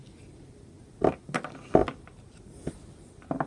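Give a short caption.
A Kinder Egg's chocolate shell being cracked apart by hand and its orange plastic toy capsule handled: scattered short cracks and clicks.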